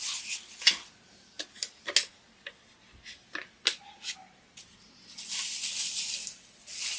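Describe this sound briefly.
Plastic bubble wrap and a cardboard box crinkling and rustling as they are handled, in irregular short bursts, with scattered clicks and taps of small hard plastic vacuum-cleaner parts.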